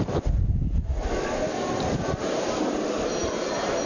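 Loud, steady rumbling noise with a deep low thump about half a second in.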